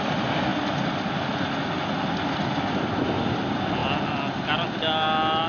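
Yanmar YH850 combine harvester's diesel engine and threshing machinery running steadily under load while it cuts rice.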